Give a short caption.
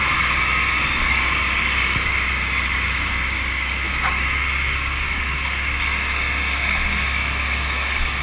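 Diesel machinery running steadily: a constant low engine drone from the trailer-mounted dewatering pump and the excavator.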